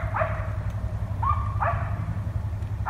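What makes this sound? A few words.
dog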